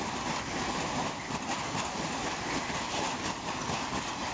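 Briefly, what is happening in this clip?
A long train of Eas open freight wagons rolling past: a steady rumble with the clatter of steel wheels on the rails.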